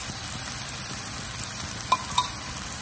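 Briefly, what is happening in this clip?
Chopped onions and tomatoes sizzling in oil in a stainless steel frying pan: a steady sizzle.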